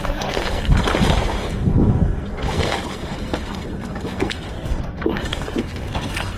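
A hooked fish thrashing and splashing at the water's surface as it is reeled toward the bank, in irregular splashes. Wind rumbles on the microphone throughout.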